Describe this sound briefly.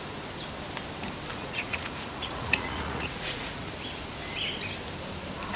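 Small precision screwdriver clicking and scraping in the slots of small brass screws as they are turned in a spirit level's brass top plate.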